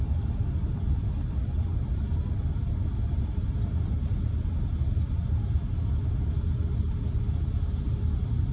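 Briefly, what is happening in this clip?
Steady low rumble of road and engine noise inside a car cruising at motorway speed, tyres running on a wet road surface.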